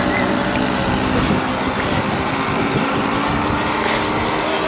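Twin-engine radio-controlled seaplane flying past, its engines and propellers running at a steady pitch.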